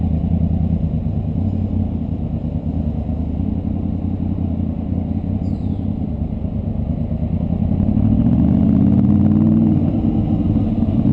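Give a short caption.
Honda VFR Interceptor's V4 engine idling steadily.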